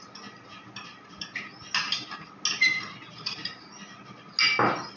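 A spoon clicking and scraping against a stainless steel mixing bowl as caster sugar is scraped in from a small bowl. The loudest sound is one sharper knock near the end.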